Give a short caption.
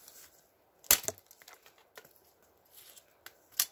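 Becker BK9 Bowie knife chopping and cutting into a thin wooden pole: a few sharp, separate strikes.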